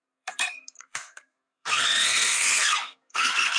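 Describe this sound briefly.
Mini food processor being pulsed to chop a chunky salsa: a few light clicks of handling.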